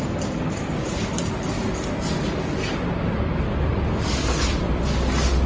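Barber's scissors snipping hair over a comb, a run of quick, light snips while the top is shortened. A low rumble comes in about three and a half seconds in.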